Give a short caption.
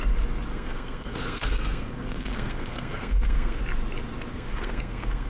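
A person biting into and chewing a fast-food sandwich, close-miked, with scattered sharp wet mouth clicks and soft low thuds.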